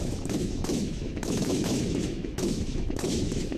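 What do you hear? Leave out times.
A fireworks display: crackling shell bursts and bangs going off in rapid, continuous volleys, like machine-gun fire.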